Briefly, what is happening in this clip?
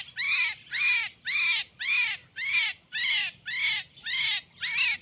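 Captured Javan myna (jalak kebo) calling in distress while held in the hand.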